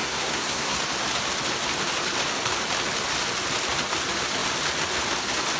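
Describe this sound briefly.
Small waterfall, two thin cascades splashing into a rocky pool: a steady rush of falling water.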